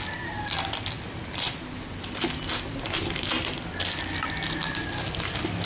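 Small clicks and crinkles as yellow air-dry clay is pulled from its clear plastic container and pressed against a wooden tabletop. A rooster crows faintly at the start and again about four and a half seconds in.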